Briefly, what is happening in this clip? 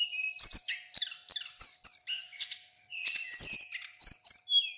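Male sulingan gunung singing a rapid, unbroken run of varied high whistles, trills and chirps.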